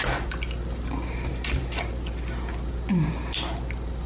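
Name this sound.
food handling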